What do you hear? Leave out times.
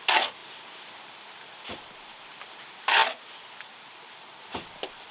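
Stone-masonry work.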